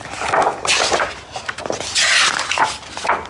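Pages of a hardcover picture book being turned and handled: paper rustling with several light taps and knocks, and a longer paper swish about two seconds in.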